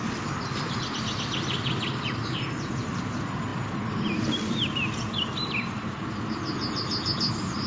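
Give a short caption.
Insects chirping.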